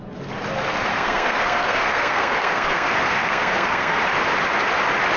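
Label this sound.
applause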